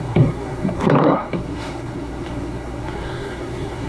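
Spatula tapping and scraping sourdough starter off against the rim of a container: a light tap, then a short scrape about a second in, followed by a steady low hum.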